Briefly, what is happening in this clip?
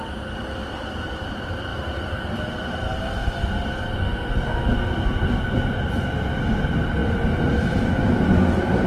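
Inside a JR East E217 series motor car with a Mitsubishi IGBT VVVF inverter, at a station stop.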